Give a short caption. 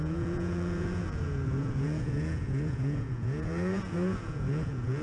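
Polaris Axys snowmobile's two-stroke engine revving up and down over and over as the throttle is worked through deep powder.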